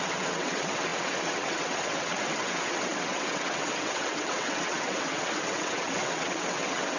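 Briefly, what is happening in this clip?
Shallow rocky forest stream running over stones and small cascades.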